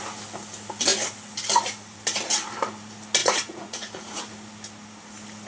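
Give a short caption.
Raw chicken pieces sizzling in hot oil in an aluminium pot.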